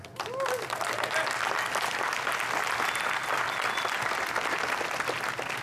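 Audience applauding. It swells within the first second or two, holds, and starts to fade near the end.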